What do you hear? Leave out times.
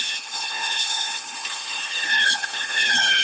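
Handheld electric plunge router running with a high whine as its spinning bit cuts into a wooden slab. The pitch sags and recovers several times as the bit takes heavier load.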